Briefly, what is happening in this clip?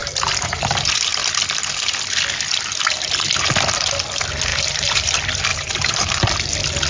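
Water running from an outdoor tap and splashing as vegetables are rinsed under it by hand, trickling down into a metal bowl.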